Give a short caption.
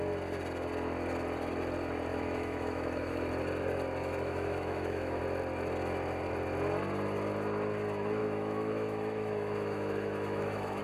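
Engine of a Polaris side-by-side running under way, its note rising and falling with the throttle.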